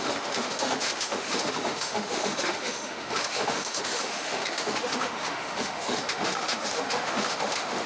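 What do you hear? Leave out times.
Tourist mini train running along a street, heard from aboard: engine noise under a steady clatter and rattle of the carriages.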